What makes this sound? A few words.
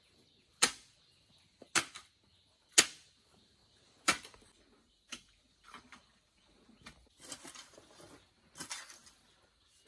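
tool strikes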